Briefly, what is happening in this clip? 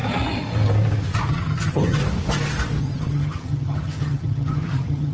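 A few knocks and thuds.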